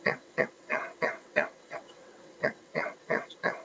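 Whiteboard marker squeaking in short strokes as it dots the points of a grid, about three strokes a second, with a brief pause in the middle.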